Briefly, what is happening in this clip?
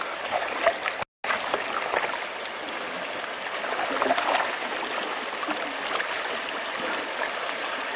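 Steady rush of river rapids ahead, growing slowly louder as the canoe nears them, with occasional splashes of paddle strokes.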